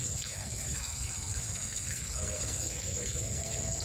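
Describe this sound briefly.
Shallow stream trickling over rocks, with a steady high-pitched hum throughout.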